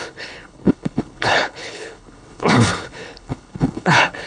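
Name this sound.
breathing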